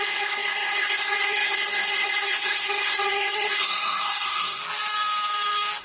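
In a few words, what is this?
file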